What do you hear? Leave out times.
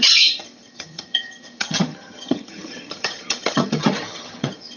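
A parrot bathing in a shallow bowl of water, flapping its wings and splashing.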